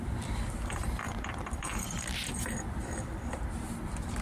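Scattered light clicks, knocks and scrapes as green PPR plastic water pipe and cables are handled, over a steady low rumble.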